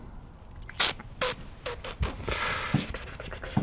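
Small metal parts being handled on a brass lock cylinder as the retaining clip is worked off: one sharp click about a second in, a few lighter clicks, then a short scrape.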